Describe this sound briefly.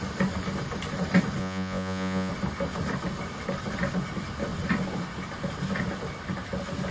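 Spinning wheel running steadily as yarn is spun onto it: a faint low hum with soft, regular clicks.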